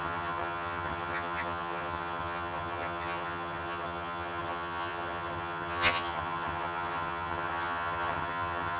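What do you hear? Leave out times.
A steady hum with several fixed tones, with a few sharp knocks on the wooden feeder tray from a common blackbird landing and pecking.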